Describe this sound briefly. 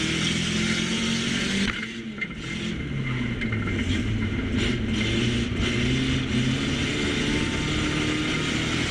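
Nissan Micra banger's petrol engine heard from inside the stripped cabin, revs repeatedly rising and falling as the driver accelerates and lifts.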